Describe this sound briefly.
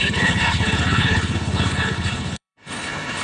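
Bus's multi-tone basuri (telolet) horn playing a fast tune.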